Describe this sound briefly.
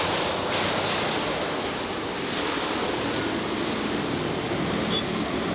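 Boeing 767-300 airliner landing: the sound of its two jet engines grows steadily louder on approach.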